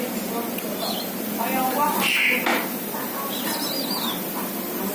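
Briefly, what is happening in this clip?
A caged black-naped monarch (kehicap ranting) giving a few short, sharp calls.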